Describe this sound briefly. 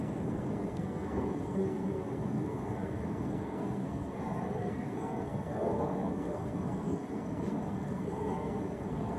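Steady low rumble of a long escalator running on its descent, mixed with the ambience of a deep underground station hall.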